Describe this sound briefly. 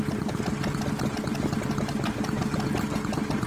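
Vintage stationary engines running steadily with a rapid repetitive chugging.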